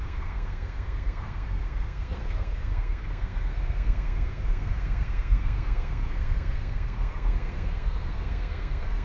美崙溪, Hualien City - Next to River
Next to River, Environmental sounds
Binaural recordings
Zoom H4n+ Soundman OKM II
Hualian City, Hualien County, Taiwan, February 2014